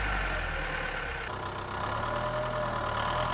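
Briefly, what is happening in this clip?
Tractor engine running steadily, its pitch dipping and rising again a few times as it revs.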